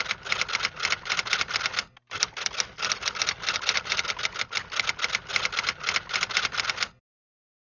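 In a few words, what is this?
typing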